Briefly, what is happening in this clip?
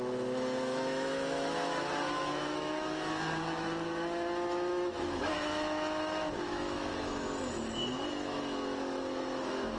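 Racing BMW CSL straight-six at full race pace, its pitch climbing as it accelerates through the gears and dropping sharply several times as it brakes and shifts down.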